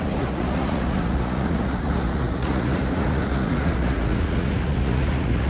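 Wind buffeting the microphone in a loud, steady rumble over the rush of surf breaking on the beach.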